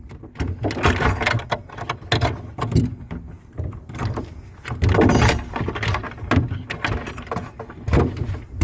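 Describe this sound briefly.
Hands and tools working the wiring in a metal RV transfer switch box: irregular clicks and knocks of metal on metal and of wires against the enclosure as the terminal wires are loosened and pulled free, with several longer scraping, rustling stretches.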